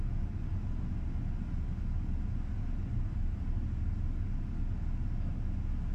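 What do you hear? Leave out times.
Helicopter idling on a ship's helideck with its rotors turning, heard from a distance as a steady low rumble with a faint steady whine above it.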